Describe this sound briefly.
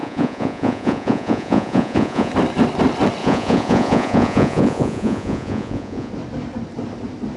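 Maunsell S15 class 4-6-0 steam locomotive No. 847 working hard as it departs.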